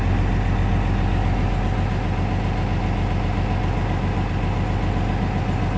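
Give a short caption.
1988 Blue Bird International S1800 bus engine running steadily, still cold just after a cranky cold start.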